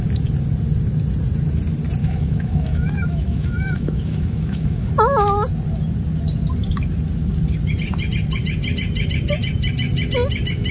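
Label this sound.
monkey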